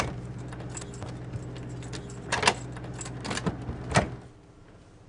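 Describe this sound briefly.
An engine running with a steady low hum, with a few metallic jingling clinks.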